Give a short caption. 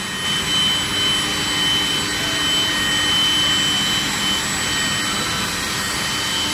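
Steady machine noise of a running steel-bar induction hardening and tempering line: a drone with a constant high-pitched whine.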